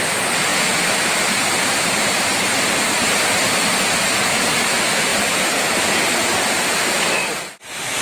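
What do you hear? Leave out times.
Waterfall rushing over rocks, a loud, steady hiss of falling water.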